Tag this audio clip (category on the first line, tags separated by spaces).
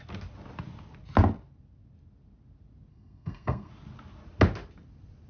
Sound effects > Objects / House appliances
bedroom drawer dresser house household